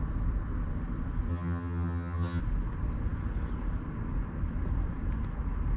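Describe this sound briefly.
A few scattered key and button clicks on a laptop keyboard, over a steady low hum.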